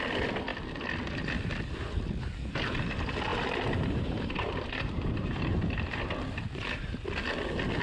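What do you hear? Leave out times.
Mountain bike rolling fast over a dirt singletrack: tyres on dirt, the bike rattling over bumps, and wind buffeting the microphone.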